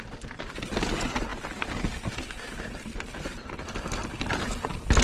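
Fezzari Delano Peak full-suspension mountain bike riding fast over a rough dirt trail: a steady clatter of tyres on dirt and rocks with many small knocks and rattles from the bike, and a heavier thump about four and a half seconds in.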